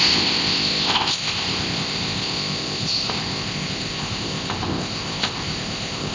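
Four-screw cast stretch film extruder line running: a steady machine drone with a low hum and a high whine. There is a brief hiss about a second in.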